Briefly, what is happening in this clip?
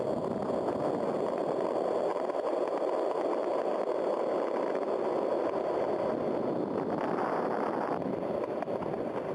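Skateboard wheels rolling steadily over pavement: a continuous rumble that changes little in level.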